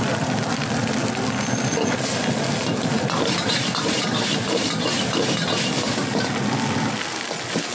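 Fried rice sizzling in a wok while a metal ladle stirs it, scraping and knocking against the wok in quick, irregular strokes. A low rumble under the sizzle drops away about seven seconds in.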